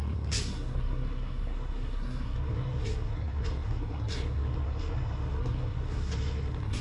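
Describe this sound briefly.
New Flyer D40LFR diesel bus engine heard from inside the bus, running steadily at low revs with occasional clicks and rattles.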